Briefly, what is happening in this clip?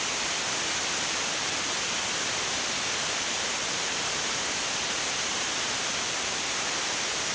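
Steady, loud rushing hiss of airflow over a camera mounted outside on an aircraft's wing in flight, with no engine tone standing out.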